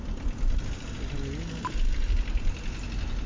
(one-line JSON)
{"title": "La Serena, Coquimbo Region, Chile - TRAFFIC SOUND - LIGHT", "date": "2011-02-15 23:57:00", "description": "THE SOUND OF A TRAFFIC LIGHT INTENDED TO HELP BLIND PEOPLE IN DOWNTOWN, LA SERENA, CHILE. AT SOME POINT YOU CAN HEAR THE LOVELY FRAN LAUGHS", "latitude": "-29.91", "longitude": "-71.25", "altitude": "26", "timezone": "America/Santiago"}